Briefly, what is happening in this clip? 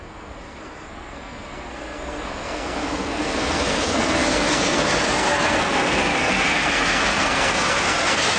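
Electric freight trains hauled by SNCF BB 27000 locomotives running past.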